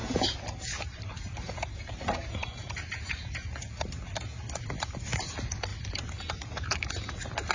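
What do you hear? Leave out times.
Golden snub-nosed monkey rummaging through chopped fruit and vegetables in a stainless steel tray: irregular clicks, taps and rustles of food pieces shifting against the metal, over a low steady rumble.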